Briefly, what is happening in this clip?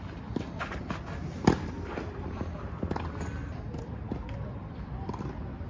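Tennis ball struck by rackets and bouncing on a clay court.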